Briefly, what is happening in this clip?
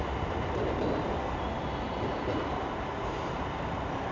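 521 series electric train running along the platform.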